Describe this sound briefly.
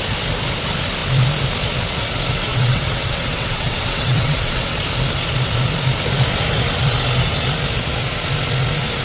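Dyson Supersonic hair dryer blowing on its lowest airflow setting with heat on 3, a steady rushing hiss of air.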